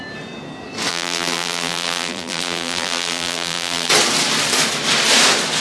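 Large thin plastic bag rustling and crinkling loudly as it is handled, shaken out and folded, starting about half a second in with repeated surges of crackle.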